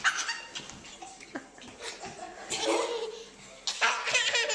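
A toddler laughing hard in repeated bursts, the longest and loudest run about four seconds in.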